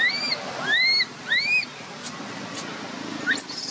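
Baby macaque giving distress calls: three arched cries in quick succession, each rising then falling, then a higher, sharper squeal near the end. These are the cries of a baby taken from its mother.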